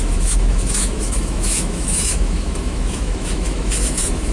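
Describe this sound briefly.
Small kitchen knife peeling the skin off an apple wedge: an irregular run of short cutting strokes in uneven bunches, over a steady low background rumble.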